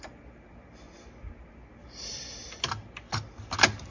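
Sharp mechanical clicks from a Nakamichi ZX-7 cassette deck's controls and tape transport: two at the start, then three about half a second apart near the end, with a brief soft hiss just before them. The deck is faulty and keeps acting on its own, with the record indicator blinking.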